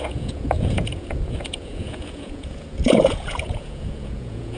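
A bass splashing into pond water as it is released at the bank, a short splash about three seconds in. Wind rumble on the microphone and a few light handling clicks run underneath.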